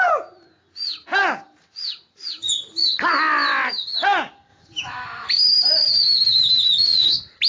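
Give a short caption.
A person whistling and calling to a flock of pigeons in flight.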